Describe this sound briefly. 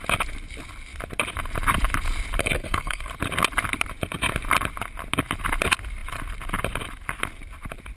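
Mountain bike descending a rough dirt trail: tyres running over dirt and stones, and the bike rattling with frequent sharp knocks over bumps. There is a low rumble of wind on a GoPro's microphone.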